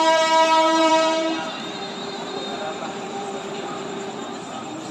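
Electric locomotive air horn sounding one loud blast about a second and a half long, coming right after a sudden cut in the sound. A steady drone carries on after it.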